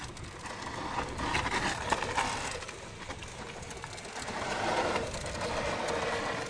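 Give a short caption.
Mountain bike rolling down bare rock slabs, with tyre noise on the rock and a metallic rattle of chain and drivetrain.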